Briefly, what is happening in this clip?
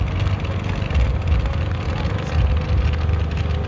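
Crackling fireworks from ground fountains over a steady low rumble, with people's voices in the background.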